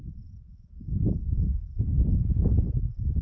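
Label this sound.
wind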